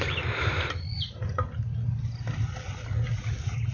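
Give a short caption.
Wooden sticks scraping and knocking inside a clay pot, with a low rumble throughout.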